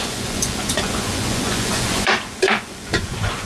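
Steady hiss of heavy rain, with a short pitched voice-like sound at the start and three sharp knocks or snaps in the last couple of seconds.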